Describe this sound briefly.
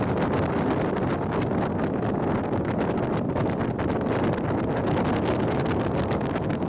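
Wind buffeting the microphone from the window of a moving passenger train, over the steady running noise of the coaches on the track.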